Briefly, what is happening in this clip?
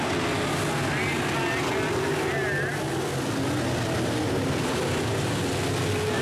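IMCA Modified dirt-track race cars racing, a pack of engines revving with pitches rising and falling as the cars pass.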